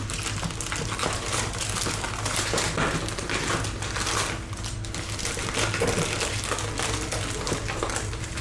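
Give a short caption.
Foil wrappers of Topps Chrome baseball card packs crinkling and tearing as the packs are pulled from the box and ripped open by hand, with irregular crackles and sharp rips throughout. Cards are handled between rips.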